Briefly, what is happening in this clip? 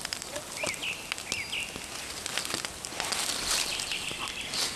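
Birds singing with short chirps in a spring forest, over scattered small clicks and knocks of hands handling camp gear.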